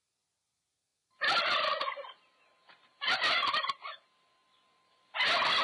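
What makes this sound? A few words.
turkey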